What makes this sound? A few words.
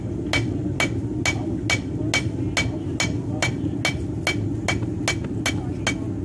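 hammer on anvil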